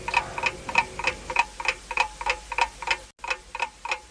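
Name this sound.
timer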